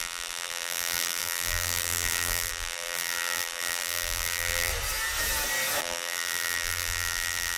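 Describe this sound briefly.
Power saw cutting through steel clips on a car chassis, running steadily under load.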